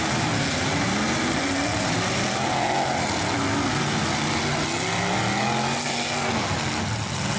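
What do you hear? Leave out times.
Several demolition derby car engines revving up and down at once, loud and continuous, their pitches rising and falling over and over as the cars push and ram each other.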